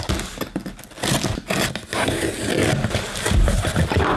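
A knife slitting the packing tape on a cardboard box and the cardboard flaps being pulled open: a run of irregular scrapes, rips and crackles.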